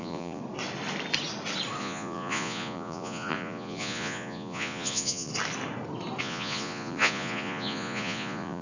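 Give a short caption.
Birds chirping and calling, with footsteps on a wet dirt road and steady outdoor background noise.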